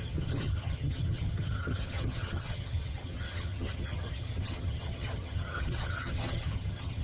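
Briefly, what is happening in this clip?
Pen tip scratching across paper in many quick, irregular strokes, faint, as a dog is sketched rapidly.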